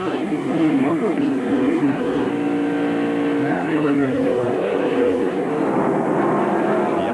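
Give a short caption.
NASCAR Winston Cup stock cars' V8 engines running at full racing speed.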